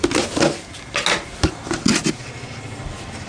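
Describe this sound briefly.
A clear plastic jar being handled.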